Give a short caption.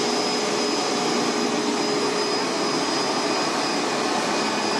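Hoover Max Extract All-Terrain carpet cleaner running steadily on carpet: its loud suction motor drones with a steady high whistle over it as the machine is worked over the carpet.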